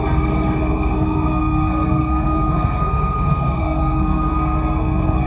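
Cabin noise of a bus under way: a steady low rumble of engine and road, with a steady high whine over it.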